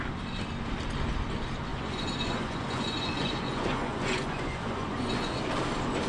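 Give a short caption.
Diesel locomotive running steadily as it hauls passenger coaches, with the wheels clattering along the rails.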